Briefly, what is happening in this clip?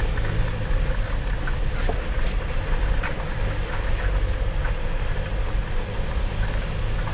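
Ford Ranger FX4 Max pickup driving on a rough rural road: a steady low drone of engine and tyres, with scattered small rattles and knocks.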